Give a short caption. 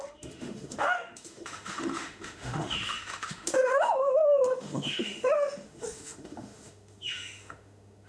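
Scottish terrier whining and yapping, in many short cries that bend up and down in pitch, with sharp clicks and knocks among them.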